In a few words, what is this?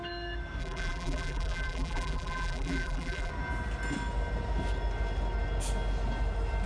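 train horn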